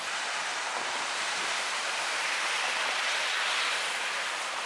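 Traffic on a rain-wet street: car tyres hissing on the wet asphalt, swelling as a car passes about three to four seconds in and then easing off.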